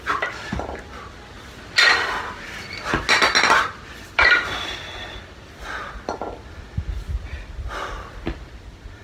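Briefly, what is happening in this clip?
A pair of 22 kg kettlebells clanking and knocking together through a long-cycle set.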